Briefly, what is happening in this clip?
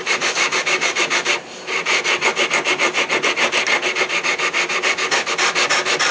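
80-grit sandpaper rubbed in rapid back-and-forth strokes over a soft balsa chin block, taking down a high spot.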